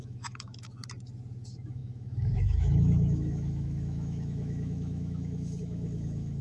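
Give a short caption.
Car engine and road noise heard from inside the cabin while driving slowly, a steady low hum.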